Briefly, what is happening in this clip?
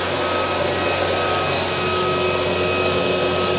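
Rowenta X-Force Flex 15.60 cordless stick vacuum running.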